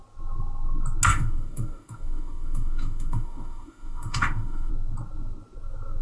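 Computer mouse clicking: two sharp clicks about three seconds apart, with fainter ticks in between.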